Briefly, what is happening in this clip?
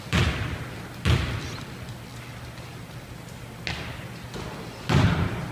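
Basketball bounced on a wooden gym floor.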